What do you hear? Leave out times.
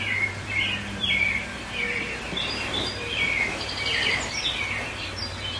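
Small songbirds at a seed feeder chirping and twittering in quick, overlapping, downward-sliding notes, played through a TV's speakers.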